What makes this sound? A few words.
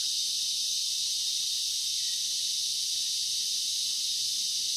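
insects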